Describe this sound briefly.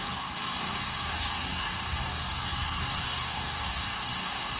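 A portable generator's engine running steadily at an even speed, supplying the 110 volts that power the oxalic acid vaporizer.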